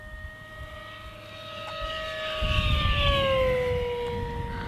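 E-flite V1200 RC plane's brushless electric motor and propeller whining on a high-speed pass. The pitch drops about three seconds in as the plane goes by, with a low rumble underneath from about halfway.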